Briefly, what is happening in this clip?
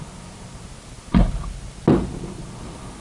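Aerial fireworks shells going off at close range.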